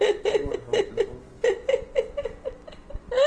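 A woman laughing in a run of quick, high giggles, breaking into a longer high-pitched laugh that rises and falls near the end.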